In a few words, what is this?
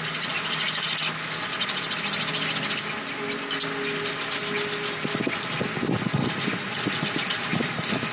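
metal file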